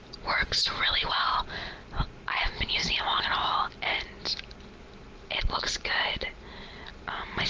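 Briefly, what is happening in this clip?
A woman whispering close to the microphone, talking on and off throughout in short hissy phrases.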